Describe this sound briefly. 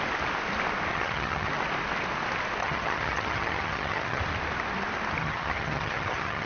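A large concert-hall audience applauding steadily.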